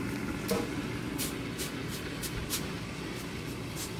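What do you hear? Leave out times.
Hamilton Beach steam iron hissing and spitting vinegar from its soleplate vents, with a string of short crackling pops as it descales, pushing out hard-water lime deposits.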